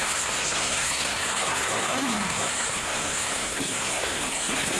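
Piglets rooting and grazing in grass, with rustling and chewing and a short falling grunt about two seconds in. A steady high hiss runs underneath.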